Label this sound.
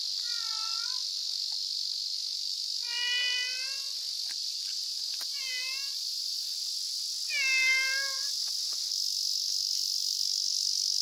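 cat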